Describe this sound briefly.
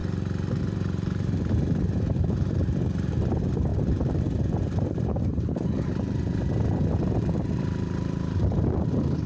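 Motorcycle running steadily along a road, with engine, tyre and wind noise.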